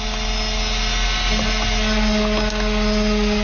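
Cordless electric screwdriver with a 7 mm socket bit running with a steady whine, backing a screw out of the plastic centre console trim.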